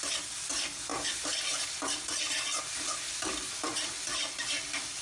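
Food sizzling in hot oil in a steel wok while being stir-fried, the utensil scraping and knocking against the pan about two to three times a second.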